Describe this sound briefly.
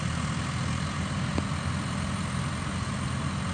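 Liebherr R9121 tracked excavator's diesel engine running steadily.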